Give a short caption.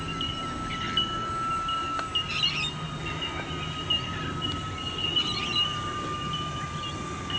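Twin-propeller RC model floatplane in flight, its motors giving one faint steady whine that slowly drops in pitch as it descends. Birds chirp briefly a few times over it.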